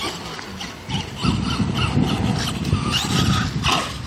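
Electric RC monster truck (RedCat Volcano EPX) driving on asphalt, its tyres and drivetrain rumbling from about one and a half seconds in, with a sharp knock near the end.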